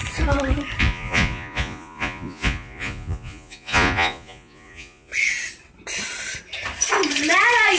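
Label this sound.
water tap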